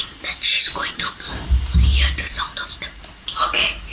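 A boy whispering quietly in short broken phrases, counting under his breath for hide-and-seek.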